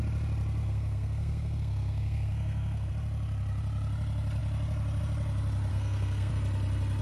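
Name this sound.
motorcycle engine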